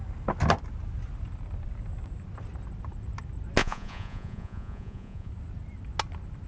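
A homemade air-powered fishing gun fires once about three and a half seconds in, a sharp crack with a short hiss after it. A couple of lighter knocks come about half a second in.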